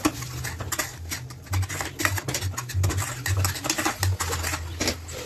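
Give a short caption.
A spoon stirring and scraping a thick mix of chopped tomatoes, capsicum and potato in a nonstick kadai, with irregular scrapes, clicks and soft knocks of the pan.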